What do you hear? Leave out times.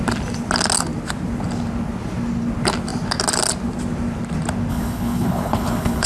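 Poker chips clicking and clattering together in about four short bursts, over a faint steady low hum.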